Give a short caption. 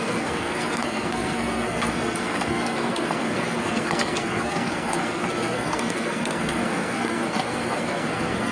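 A dog eating dry kibble from a stainless-steel bowl: scattered crunches and small clicks, over a steady hiss of heavy rain.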